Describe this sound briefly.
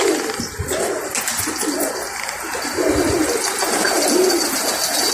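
Domestic pigeons cooing, many low coos overlapping from several birds at once.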